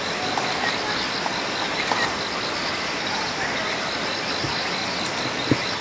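A steady chorus of insects, a high trill pulsing rapidly throughout. Near the end come a handful of short knocks.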